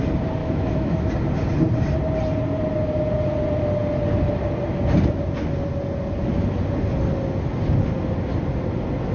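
Kuala Lumpur Monorail train running on its elevated beam, heard from inside the carriage: a steady rumble of the rubber-tyred running gear with a whine that slowly drops in pitch, and a sharp click about five seconds in.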